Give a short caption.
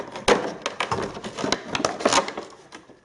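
Stiff clear plastic packaging crackling and crinkling in irregular bursts as the mouse and its cable are worked free of their plastic shell.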